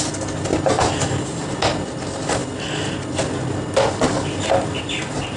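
Hard plastic clicks and knocks from handling the opened housing of a vacuum cleaner as a part is pried up to reach a loose power wire. A sharp knock comes right at the start, then scattered single clicks follow about every second.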